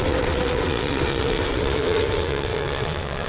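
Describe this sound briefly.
Twin-engine jet airliner on final approach with gear down, its engine noise building steadily as it nears overhead, with whining tones that fall in pitch as it passes.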